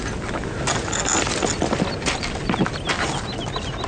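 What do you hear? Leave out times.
Foley movement sounds: irregular short clicks, knocks and scuffs of soldiers' boots, kit and rifle as they crouch and shift.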